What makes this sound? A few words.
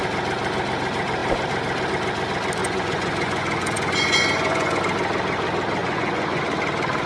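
tractor engine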